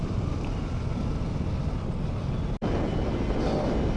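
Motorcycle on the move, heard as wind rushing over the microphone with the engine and road under it: a dense low rumble that cuts in just after the start and drops out for an instant near three seconds in.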